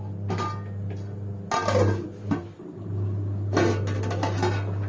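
Aluminium lid being set onto a cooking pot on the stove, giving several ringing metal clanks, the loudest about one and a half seconds in and a quick cluster around three and a half seconds in, over a steady low hum.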